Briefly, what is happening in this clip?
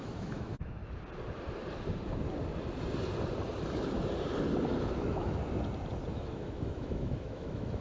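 Surf breaking and washing up the beach, with wind buffeting the microphone.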